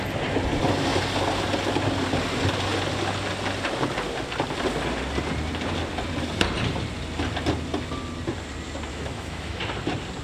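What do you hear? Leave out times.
Diesel engine of a heavy earthmoving machine running under load, its low note shifting up and down a few times, with a dense clatter and crackle of stone and gravel being pushed and scraped.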